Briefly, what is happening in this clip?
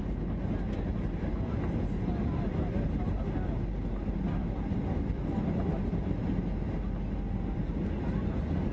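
Steady cabin noise of a Boeing 737-800 on its landing approach, heard from a window seat near the wing: an even, low rumble of engines and rushing air that holds level throughout.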